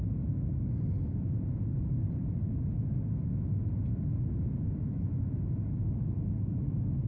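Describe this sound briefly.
Boeing 737-900ER cabin noise heard from a window seat over the wing during the descent: the steady, low-pitched sound of the engines and the airflow past the fuselage.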